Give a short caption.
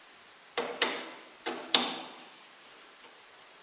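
Plywood plates knocking against each other and the wooden workbench as they are handled and fitted over steel studs.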